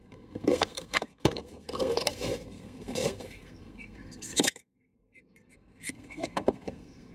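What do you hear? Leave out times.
A large plastic multi-pin wiring connector being handled: a run of sharp plastic clicks, knocks and scrapes against the trim and wiring harness.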